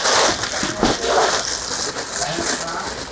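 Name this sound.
plastic bag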